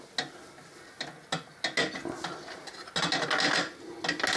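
Metal clinks and light knocks as a motorcycle's rear exhaust pipe and flange are worked into place at the engine's exhaust port. The clicks are scattered, with a quick cluster about two and a half seconds in and another sharp one a little later.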